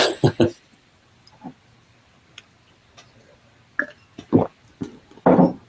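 A man's short laugh, then after a pause a few brief throat sounds, swallows, as he drinks from a glass.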